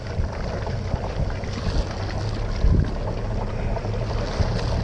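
Wind buffeting an action-camera microphone over the steady low rumble of a boat, with scattered low thumps and one louder thump about three seconds in.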